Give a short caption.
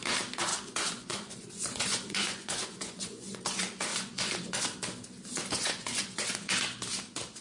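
A deck of tarot cards being shuffled by hand at length: a continuous run of quick, crisp card clicks and flutters.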